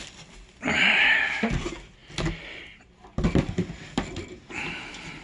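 Portable tankless water heater being pulled out of its cardboard box: cardboard scraping and rustling, with several knocks, the loudest about three seconds in.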